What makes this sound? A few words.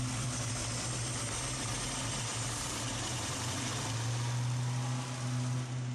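car engine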